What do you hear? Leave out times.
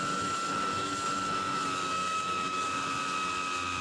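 The electric motor and propeller of an E-flite Apprentice S 15e RC trainer plane in flight, heard from a camera on the plane: a steady, high-pitched whine over a rush of air.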